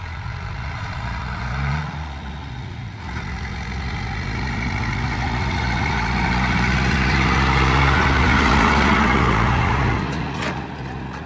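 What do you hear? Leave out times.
John Deere 2040 tractor's diesel engine running under load as it pulls two trailers of straw bales past.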